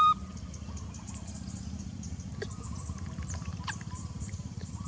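A baby macaque gives one short, high, steady-pitched coo call right at the start. The call runs over a steady low rumble, with faint bird chirps in the background.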